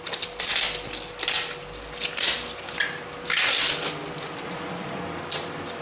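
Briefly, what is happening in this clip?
Tough outer leaves of a globe artichoke snapped off by hand one at a time.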